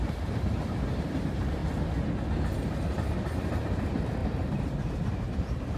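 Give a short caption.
Freight train of tank cars rolling steadily past, its wheels rumbling on the rails with faint clicks over the rail joints.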